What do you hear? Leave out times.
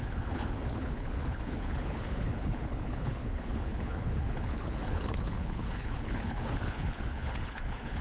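Wind buffeting the microphone over the rumble of a mountain bike's tyres on a rough trail at racing speed.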